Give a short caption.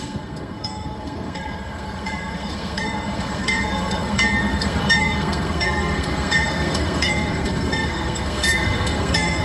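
BNSF GE C44-9W diesel-electric locomotive (16-cylinder 7FDL engine) approaching, its engine rumble growing louder as it nears. It sounds its multi-chime air horn.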